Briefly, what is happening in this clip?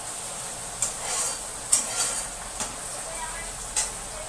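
Slotted metal spatula scraping and knocking against a karahi while capsicum and onion are stir-fried, with a steady light sizzle of hot oil underneath. About seven sharp scrapes and knocks.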